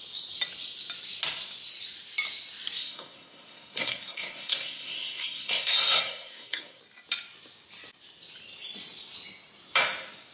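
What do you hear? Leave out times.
Steel hydraulic hose fittings and wrenches clinking and knocking as the hoses are threaded and tightened onto a hydraulic multi-coupler. The clinks are irregular.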